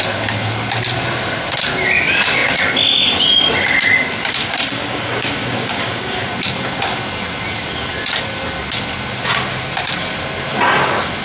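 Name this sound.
clicking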